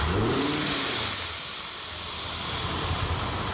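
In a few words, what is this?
diesel engine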